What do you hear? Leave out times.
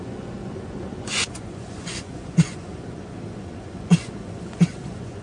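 Steady low rumble of running vehicles and blizzard wind.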